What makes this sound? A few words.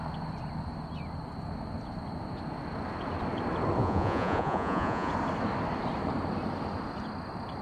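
jet airliner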